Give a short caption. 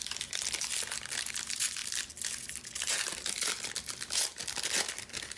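Foil wrapper of a Topps 2021 Series 1 baseball card pack being torn open and crumpled by hand.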